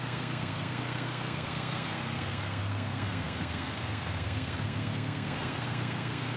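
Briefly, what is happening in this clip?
ATV engines running while the quads drive through water in a concrete tunnel: a steady engine note that shifts in pitch now and then, under a loud constant rush of splashing and spraying water.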